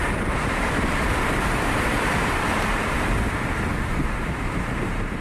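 Steady rush of road and wind noise from a car driving at highway speed, heard from inside the car.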